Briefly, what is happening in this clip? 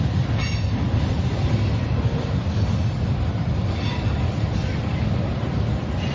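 Freight cars of a mixed freight train rolling past: a steady rumble of steel wheels on rail.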